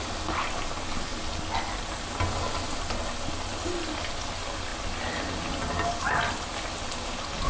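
Gram-flour pakoras deep-frying in hot oil in a karahi, a steady sizzle, with a few scrapes and taps of a spatula against the pan as they are turned over.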